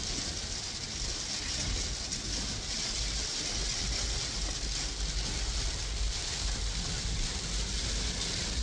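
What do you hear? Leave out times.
Heavy rain on a car, heard from inside the cabin as a loud steady hiss over a deep rumble.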